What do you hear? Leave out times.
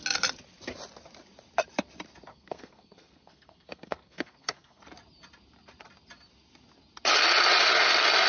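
Scattered light clicks, taps and clinks of small hard objects being handled.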